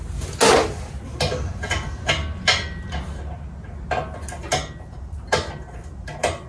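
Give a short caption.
Hand tools working on a steel tractor frame: a socket wrench and ratchet clicking and metal parts clanking and ringing.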